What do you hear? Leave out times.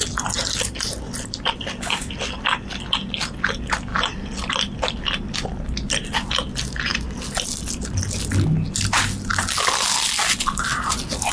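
Close-miked crunching and chewing of deep-fried Korean corn dogs, one coated in fried potato cubes.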